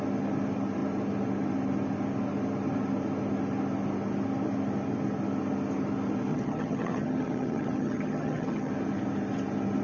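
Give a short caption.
Fan for drawing off solder fumes running with a steady, even hum.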